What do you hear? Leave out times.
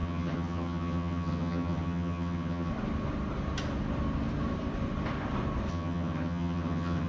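Subway train running: a steady low rumble with a thin constant whine above it and scattered light clicks.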